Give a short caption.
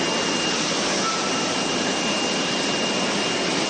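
Industrial conveyor spray-washing machine running: a steady hiss of water spraying and churning inside the wash chamber, with a faint steady high tone.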